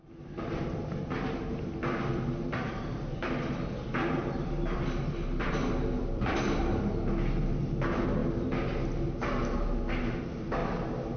Bismarck & Microwave Towers
Bismarkturm, Microwave tower, overlook, viewing platform, hill, monument, telecommunications, DDR, Background Listening Post
13 July 2010, 13:09